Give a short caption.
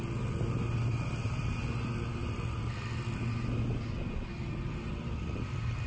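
Exmark Turf Tracer 48-inch walk-behind mower running steadily while mowing, a continuous engine hum whose loudness rises and falls a little as the mower moves across the lawn.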